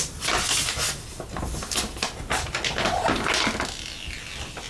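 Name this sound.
plastic film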